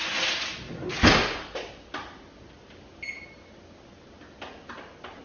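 An oven door is shut with a thud about a second in, after a rustle as the tray of wings slides in. About three seconds in the oven's control panel gives one short beep, followed by a few light clicks as the oven is set to bake.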